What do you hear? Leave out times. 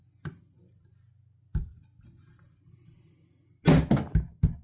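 Hammer blows on a leather slip laid on a wooden beam, dull knocks. Two light taps come first.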